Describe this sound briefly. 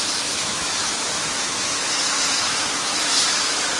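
Heavy thunderstorm downpour of big raindrops falling in a steady rushing hiss, swelling slightly now and then.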